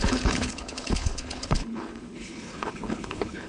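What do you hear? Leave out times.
Mountain bike ridden fast over a rough dirt trail: tyres crunching on dirt.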